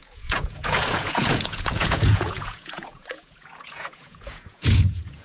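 Water splashing and sloshing at the side of a canoe as a hooked fish is grabbed at by hand, loudest about one and a half seconds in, then a single loud thump about four and a half seconds in.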